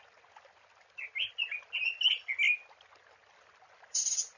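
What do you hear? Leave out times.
Female Pekin robin (red-billed leiothrix) calling.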